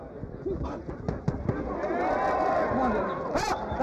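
Boxing gloves smacking in a close exchange of punches: several sharp smacks, the two loudest near the end. Under them is a crowd shouting, which swells in the middle.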